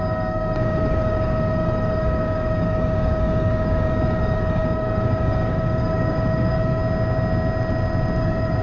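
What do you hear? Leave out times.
Steady helicopter engine and gearbox whine, several constant high tones over a low drone, with no change in pitch or level.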